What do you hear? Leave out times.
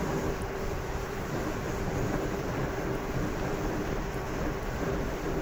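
JR Kyushu 811 series electric train running at steady speed, heard from inside the car by the window: wheels rumbling on the rail under a steady hum from its externally fanned traction motors.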